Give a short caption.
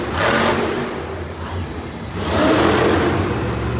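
El Toro Loco monster truck's supercharged V8 engine revving hard over and over, its pitch climbing and falling many times as the truck drives the run.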